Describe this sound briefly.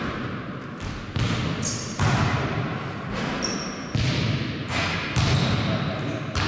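Basketball game sounds: the ball bouncing on the court with repeated thuds throughout, mixed with players' voices calling out.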